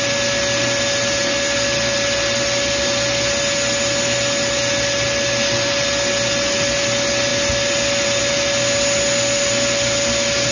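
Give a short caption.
Sandblasting cabinet's air blast gun hissing steadily as it frosts a mirror's glass through a stencil, with a steady high whine alongside.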